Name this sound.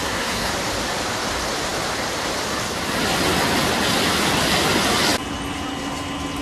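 rushing water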